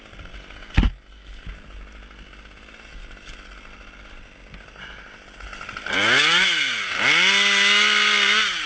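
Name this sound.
chainsaw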